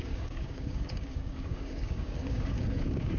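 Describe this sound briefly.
Mountain bike riding downhill on a dry dirt trail: tyres rolling over dirt, with wind rushing over the microphone. Both grow louder as the bike picks up speed.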